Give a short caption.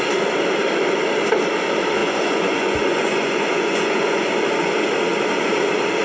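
Steady running noise inside a New York City subway car moving slowly through a station: a constant rushing noise with a few faint steady tones over it.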